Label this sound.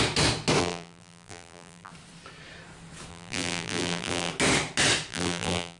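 dough slapping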